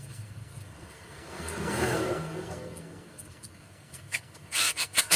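An engine-like hum swells and fades about one and a half seconds in, then a quick run of sharp metallic clinks near the end as metal tools or parts are handled.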